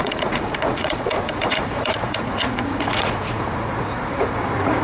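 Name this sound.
motorcycle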